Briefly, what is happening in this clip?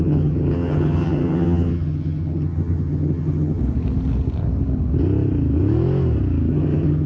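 Big-bore Can-Am Renegade ATV's V-twin engine revving up and down over and over as the quad churns through mud and water, through an aftermarket HMF exhaust. Mud and water splash against the machine.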